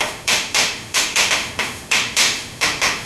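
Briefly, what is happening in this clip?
Chalk writing on a chalkboard.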